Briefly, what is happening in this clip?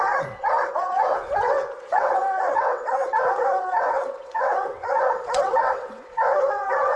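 A pack of coonhounds bawling and barking without a break, several voices overlapping: they are barking treed at a raccoon up in the tree.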